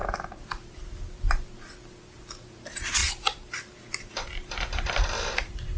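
Hands working washi tape and paper on a planner page: short rustles and light taps as the tape is pressed down, and a longer paper rustle near the end.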